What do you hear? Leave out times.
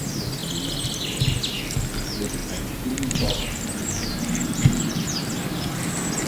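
Outdoor ambience: small birds chirping and trilling on and off over a low, steady rumble, with a few faint knocks.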